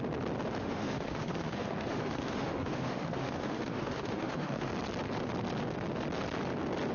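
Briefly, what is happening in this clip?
Jet boat running at speed, a loud steady rush of engine, water jet and spray, with wind buffeting the microphone.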